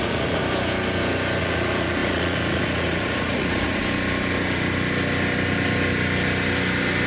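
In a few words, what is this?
machine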